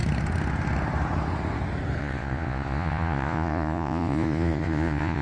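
Motorcycles riding past in a steady stream, their engines running at a steady pitch; a further engine tone comes in about three seconds in as another bike approaches.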